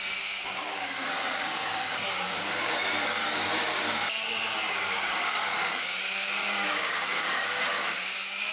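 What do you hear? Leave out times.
Handheld electric channel-letter polisher running, its wheel rubbing and grinding along the edges of a stainless steel sign letter.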